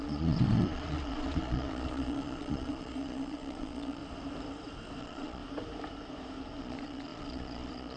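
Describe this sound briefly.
Mountain bike rolling along an asphalt road: wind rushing over the handlebar-mounted camera's microphone, with a steady low hum.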